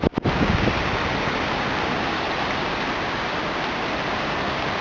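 Heavy rain pouring down in a steady hiss. The sound cuts out briefly twice near the start.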